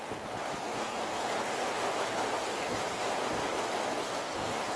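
Steady rush of water churned up alongside a moving boat's hull, an even hiss with no clear engine tone. A brief buffet of wind on the microphone right at the start.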